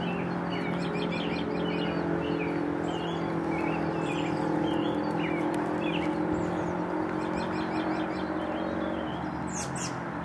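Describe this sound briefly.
A car engine accelerating.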